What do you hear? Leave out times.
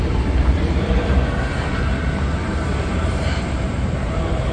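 Low, steady rumble of a train running on nearby tracks, heard muffled from inside the station hall.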